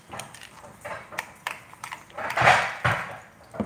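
Metal spoon stirring a thick sauce in a small glass bowl, with light clinks of the spoon on the glass, and a louder rushing sound about two and a half seconds in.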